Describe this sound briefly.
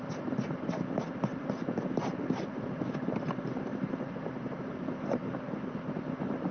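Vehicle running noise.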